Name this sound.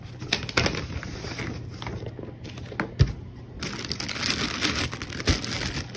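paper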